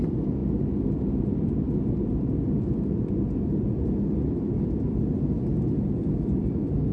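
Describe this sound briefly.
Airbus A320 cabin noise in flight: a steady rumble of engines and airflow, with a low hum running through it.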